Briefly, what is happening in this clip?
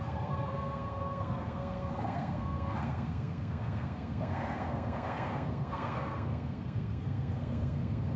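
Tram running along its track, heard from inside the passenger car: a steady low rumble of wheels on rail.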